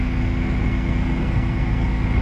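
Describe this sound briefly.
Motorboat engine running steadily under way, heard from aboard: a constant loud drone with a low rumble and a faint steady high whine.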